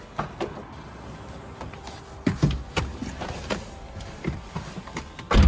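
Light scattered knocks and clicks, then a Nissan 370Z's door shutting with one heavy thud near the end.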